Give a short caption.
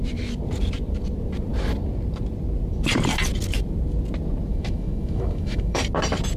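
A motorcycle throttle body being rinsed in petrol in a basin by hand: a few scattered clinks and knocks as it is moved about.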